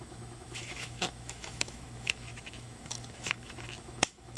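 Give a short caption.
Rubber-gloved fingers handling a netbook's plastic case parts and ribbon-cable connector: scattered light clicks and scratches.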